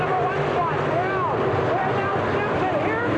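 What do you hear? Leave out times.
A field of dirt-track Modified race cars running hard around the oval, their V8 engines rising and falling in pitch as cars pass and go through the turns, loud and continuous.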